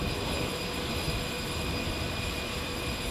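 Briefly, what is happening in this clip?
Jet engines of an E-4B, a Boeing 747-based aircraft, running with a steady whine on the ramp.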